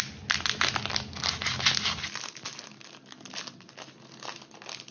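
Thin plastic tofu packaging crinkling and crackling as hands pull it open, in a quick run of crackles that is busiest in the first couple of seconds.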